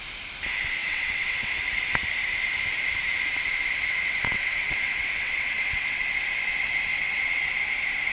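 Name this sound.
stream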